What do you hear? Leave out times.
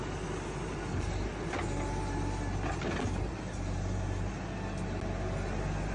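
Kubota compact track loader's diesel engine running steadily while it pushes dirt with its bucket.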